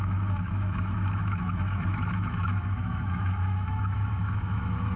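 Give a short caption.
Off-road vehicle engine running steadily under way on a trail, a loud, even low drone whose pitch drifts slightly up and down with the throttle.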